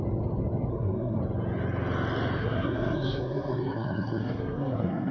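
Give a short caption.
Steady engine and road noise of a vehicle travelling along a road.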